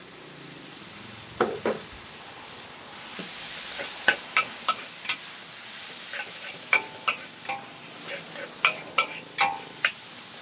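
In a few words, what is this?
frying pan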